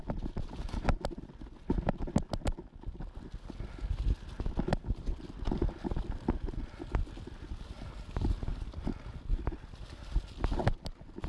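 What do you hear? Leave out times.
Mountain bike rolling fast down a leaf-covered dirt trail: tyres running over leaves and ground, with frequent sharp clicks and knocks as the bike rattles over bumps, and wind buffeting the microphone.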